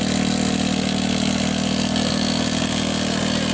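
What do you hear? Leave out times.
Small motorcycle engine on a homemade mini tractor running steadily while the machine tills dry soil.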